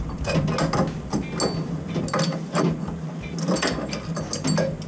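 A wrench turning a threaded brass fitting on a boiler's relief-valve outlet: a run of sharp, irregular metal clicks and ratcheting, a few a second, over a low steady hum.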